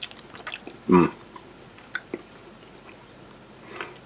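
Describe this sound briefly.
A man chewing a mouthful of rehydrated reindeer stew of mashed potato and meat.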